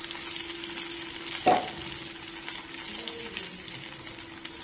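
Vegetables sizzling in hot oil in a non-stick wok while a spatula stirs them, with one sharp clack of the spatula against the pan about one and a half seconds in.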